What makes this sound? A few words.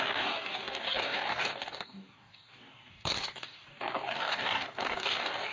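seashells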